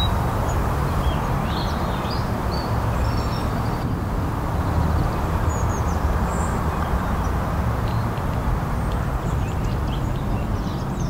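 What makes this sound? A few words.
bird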